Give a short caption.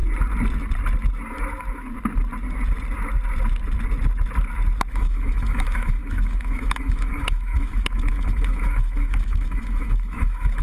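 Mountain bike riding down a wet, muddy trail in heavy rain: a steady rumble of wind and rain on the camera microphone, with tyres rolling through water and mud and scattered sharp clicks and knocks from the bike over rough ground.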